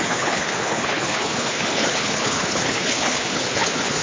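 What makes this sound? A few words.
floodwater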